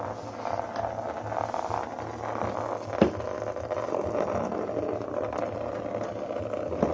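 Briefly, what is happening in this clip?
Small vibrating bug toys (cheap Hexbug Nano knock-offs) buzzing and rattling as they skitter across the floor of a plastic laundry basket, with a few sharp knocks.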